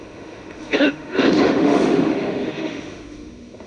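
A man with a head cold sneezing: a short catch of breath about a second in, then a longer harsh burst that fades over a second or so. It is heard through a tablet's speaker.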